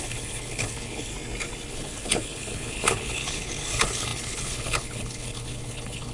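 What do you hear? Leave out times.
Small geared DC motors of a D2-6 line-following robot kit running.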